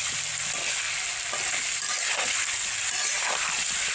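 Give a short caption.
Whole bitter gourds sizzling steadily in hot oil in a kadai.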